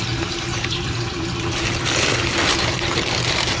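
A plastic zip-top bag of clear slime being handled: soft crinkling of the plastic with wet squishing from the slime inside, busier in the second half.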